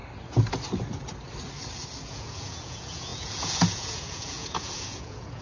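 Unboxing a lawn mower from its cardboard shipping carton: a few dull knocks as the box and the parts inside are handled, the loudest a little over half a second in and another near four seconds, with plastic wrapping rustling.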